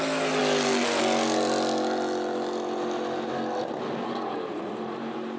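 Racing jet boat speeding past, its engine note dropping slightly in pitch as it goes by and slowly fading, with a hiss of water spray loudest about half a second in.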